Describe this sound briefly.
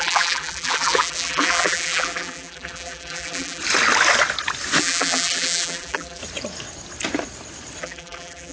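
Shallow water splashing and trickling in short, irregular bursts, with a few sharp clicks among them.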